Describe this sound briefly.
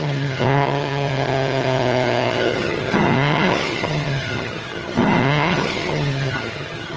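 Mazda RX-8's 1.3-litre naturally aspirated two-rotor rotary engine running and being revved in about eight quick blips, each rising sharply and falling away slowly.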